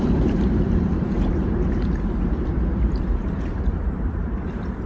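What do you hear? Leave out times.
River water lapping at the bank with small trickling splashes, over a steady low rumble.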